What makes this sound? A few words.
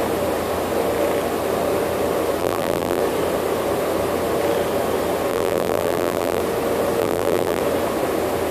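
hum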